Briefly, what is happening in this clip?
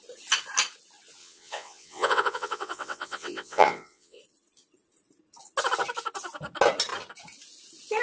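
Stainless steel pots and dishes clinking and clanking as they are washed and moved about at a kitchen sink.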